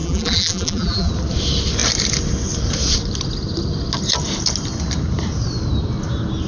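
Spinning rod and reel being handled during a cast and retrieve of a jig: a few sharp clicks, with several close together about four seconds in. Two faint, short, falling bird chirps sound in the background.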